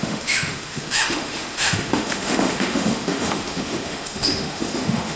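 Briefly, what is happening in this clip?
Young Morgan stallion cantering loose on soft arena dirt: muffled hoofbeats in an uneven, rolling rhythm, with a few short hissing noises over them.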